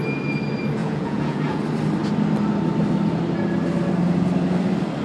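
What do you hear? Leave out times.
Steady background traffic noise, with a couple of short horn toots.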